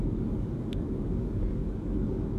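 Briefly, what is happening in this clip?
Steady low road-and-engine rumble of a car driving, heard from inside the cabin.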